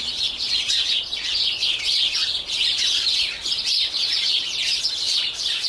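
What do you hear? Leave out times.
Birds chirping and twittering continuously, a dense run of rapid high chirps with no pauses.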